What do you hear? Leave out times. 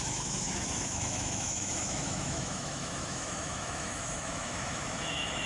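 Road traffic on a wet road: cars and motorbikes passing, with steady tyre hiss and engine noise.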